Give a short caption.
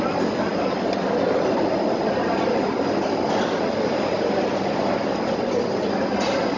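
Steady hawker-centre background din: a wash of distant chatter and ventilation noise, with a few light clinks of a metal spoon against a bowl.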